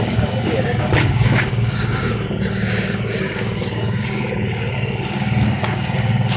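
Low, steady rumble of wind buffeting a phone microphone, with a few short high rising chirps.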